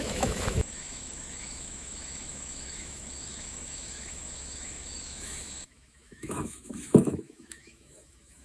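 Insects singing on one steady high note over faint outdoor noise. About six seconds in this gives way to soft rustles of hands handling damp perilla seeds and a cloth on a table, with one sharper knock among them.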